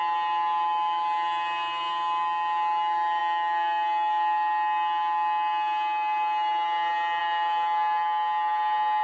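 Tsunami early-warning siren sounding a test: one loud, steady, unwavering tone held for about nine and a half seconds, cutting off suddenly near the end.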